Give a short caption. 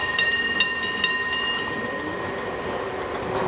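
An electric-bell (denshō-type) level-crossing bell is struck mechanically in a steady rhythm, each stroke ringing.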